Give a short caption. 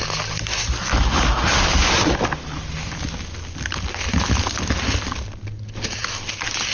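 Gym chalk chunks and powder crushed and rubbed between bare fingers: dry, gritty crunching and crackling with sharp little snaps as pieces break.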